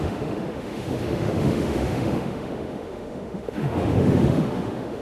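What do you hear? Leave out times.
Sea waves breaking on the shore.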